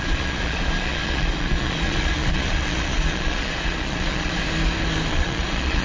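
Jet ski engine running steadily at slow speed, about 7 miles per hour, with a steady hum over the rush of water churned up in its wake.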